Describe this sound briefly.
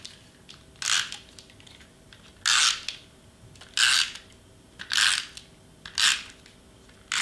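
Handheld adhesive tape runner pushed along the edges of paper in short strokes.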